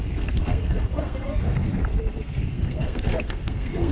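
Mountain bike riding rough dirt and rock singletrack: a steady rumble of wind on the camera microphone, with scattered clicks and knocks from the bike rattling over bumps.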